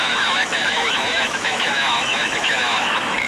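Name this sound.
street ambience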